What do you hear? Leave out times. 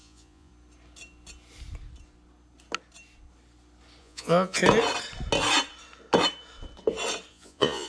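Cleaver blade cutting pineapple on a plastic cutting board. A few faint cuts come first.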